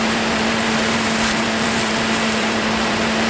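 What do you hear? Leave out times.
Steady rush of air over the microphone in flight.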